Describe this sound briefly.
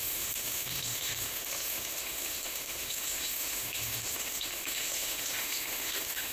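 Banana halves shallow-frying in hot oil in an aluminium wok: steady sizzling, full of crackles and spits.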